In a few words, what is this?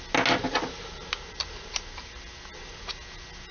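wrench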